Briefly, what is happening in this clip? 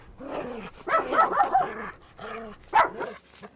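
A string of separate animal calls with short gaps between them.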